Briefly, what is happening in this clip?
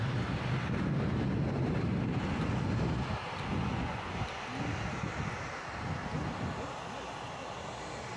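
Turbofan jet engines of a Fuji Dream Airlines Embraer E-Jet (GE CF34) running as the airliner rolls along the runway.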